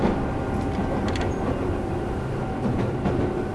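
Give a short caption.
Tobu 10000 series electric train heard from inside its motor car at speed.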